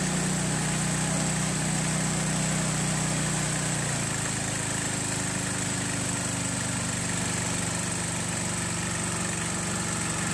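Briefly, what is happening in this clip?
Craftsman 524 two-stage snowblower's 5 hp Tecumseh engine running, an engine the owner takes for low on compression and pretty much blown. Its speed shifts several times.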